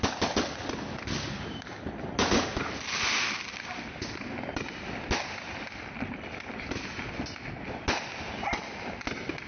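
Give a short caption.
Consumer aerial fireworks going off without pause.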